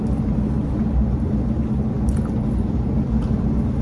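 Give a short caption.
Close-up mouth sounds of a person chewing food.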